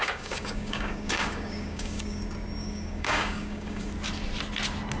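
A steady low hum broken by a few short knocks, the loudest about three seconds in.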